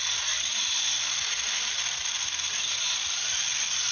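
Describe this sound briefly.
Brushless motor in an RC buggy spinning the drivetrain and wheels up off the ground.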